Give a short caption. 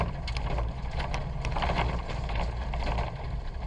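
Ford Fiesta 1.2's engine running hard under racing load, heard from inside the cabin, over a heavy rumble of the car on rough dirt. Frequent sharp clatters run through it.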